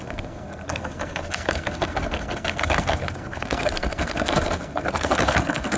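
Plastic snack packaging crinkling with a rapid, irregular crackle as a sachet of salted-egg seasoning powder is poured into a bag of crispy peyek crackers. The crackling begins about half a second in and carries on in uneven clusters.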